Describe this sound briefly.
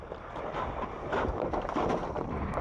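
Ford Ranger Raptor pickup approaching and driving past on a muddy dirt track: engine and tyre noise grows louder, with sharp cracks and splashes from the tyres in mud and stones as it goes by.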